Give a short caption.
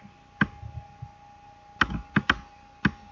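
Computer mouse buttons and keyboard keys clicking, sharp clicks at irregular spacing, often in pairs or threes.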